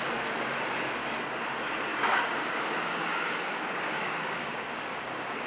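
Distant engine noise of an Airbus A320 jet rolling out on the runway after landing, heard as a steady rushing sound. A short, sharp burst of noise comes about two seconds in.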